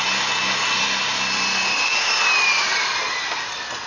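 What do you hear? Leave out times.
Power drill spinning a foam buffing pad over a wet, lacquered burl-wood trim panel: the motor starts and runs at a steady high whine with the pad rubbing the surface.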